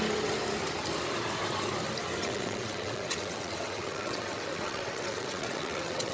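Steady street-side background noise, like passing traffic, with a few faint light clicks from hands setting toppings on a wooden cutting board.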